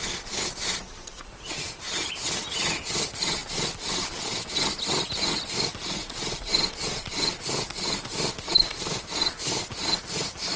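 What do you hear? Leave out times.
A bow drill's elderberry spindle grinds in the notch of an elderberry fireboard as the bootlace bow is stroked back and forth in a steady rhythm.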